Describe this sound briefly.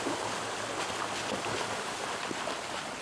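Steady rush of shallow creek water.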